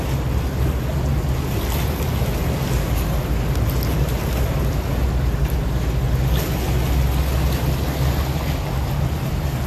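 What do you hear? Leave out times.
A boat's engine running with a steady low drone, along with the wash of water and wind buffeting the microphone.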